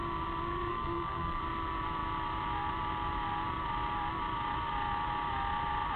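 Hubsan X4 quadcopter's small electric motors and propellers whining steadily, heard through its own onboard camera microphone. The pitch wavers slightly and dips briefly near the end.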